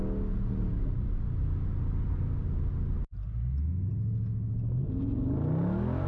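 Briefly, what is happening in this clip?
Dodge Charger Daytona 392's 6.4-litre HEMI V8 running: steady highway cruising.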